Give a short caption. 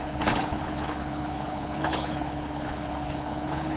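Lonking mini excavator's diesel engine running steadily under working load, its pitch shifting slightly now and then.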